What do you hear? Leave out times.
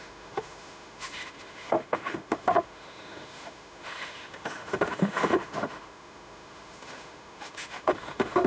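Wooden logs knocking and clunking as they are handled and stacked between upright stakes, over a rustle of leaf litter.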